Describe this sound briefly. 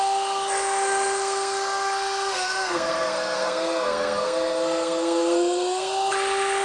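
Router running on a router sled, surfacing (flattening) an Osage orange slab: a steady high motor whine that sags in pitch several times as the bit takes load in the wood.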